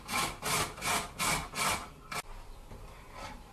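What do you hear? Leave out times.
Carrot being grated on a stainless-steel box grater.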